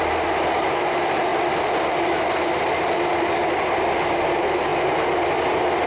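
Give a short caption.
Cabin noise of an Alstom Metropolis C830 metro train running at a steady speed through a tunnel: a loud, even rumble of wheels on rail with a low hum underneath.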